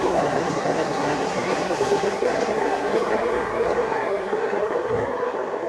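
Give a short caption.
A train running on the rails and drawing away, its rolling noise fading steadily.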